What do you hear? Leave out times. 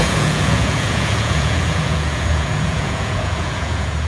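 Limited express diesel multiple unit departing.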